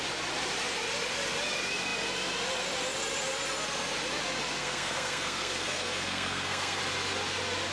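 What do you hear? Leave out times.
A pack of 1/8-scale nitro RC truggies racing together, their small engines whining and rising and falling in pitch as they throttle up and down, merging into one steady din.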